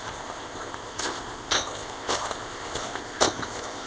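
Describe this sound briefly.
Creek water rushing steadily below, growing gradually louder.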